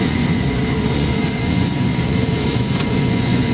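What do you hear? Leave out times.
Jet airliner's engines heard from inside the cabin.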